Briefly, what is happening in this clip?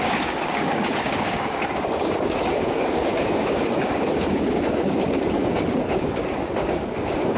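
A train running on the track.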